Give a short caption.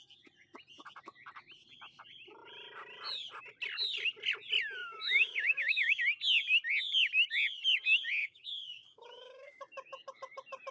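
Chinese hwamei singing.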